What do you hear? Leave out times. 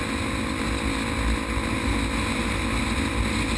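Honda XR250 Tornado's single-cylinder four-stroke engine pulling as the bike rides and accelerates.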